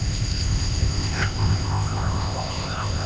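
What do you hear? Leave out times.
Steady high-pitched insect chorus, two even tones held without a break.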